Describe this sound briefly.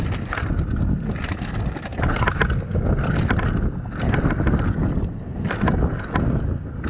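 Mountain bike descending a dry dirt singletrack: knobbly tyres crunching over dirt and loose stones, with the bike rattling and clattering over bumps.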